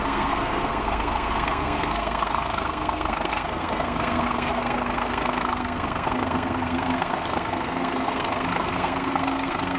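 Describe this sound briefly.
Class 37 diesel-electric locomotive's English Electric V12 engine running as the loco moves slowly along the platform line hauling coaches.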